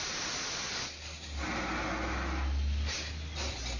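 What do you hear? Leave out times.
Borewell drilling rig at work: a steady hissing rush of air and water blowing out of the bore over the low drone of the rig's engine.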